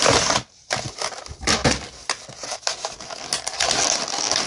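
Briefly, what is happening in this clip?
Cardboard and plastic packaging of a Pokémon card collection box being handled and opened: continual crinkling and tearing with irregular rustles and clicks, stopping briefly a few times.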